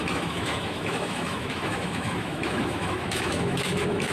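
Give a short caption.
Photocopy machine running with a steady mechanical rattle and hum as it works.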